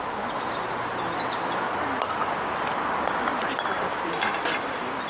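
Sharp clacks of hard croquet balls in play: one loud clack about two seconds in, then two lighter ones about a second later, over a steady outdoor background.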